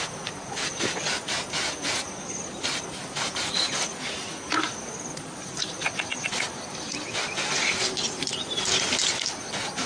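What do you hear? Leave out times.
Fingers scraping and raking through wet gravel and mud, small stones clicking and clattering in irregular clusters. A steady high insect drone runs underneath.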